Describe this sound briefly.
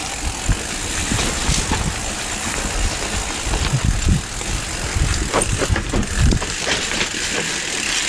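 Mountain bike riding down a rough dirt forest singletrack: tyre noise over dirt and roots, with irregular low thumps and scattered clicks and rattles from the bike over bumps.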